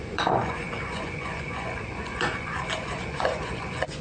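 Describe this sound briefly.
A few light clinks of a metal spoon against the dishes.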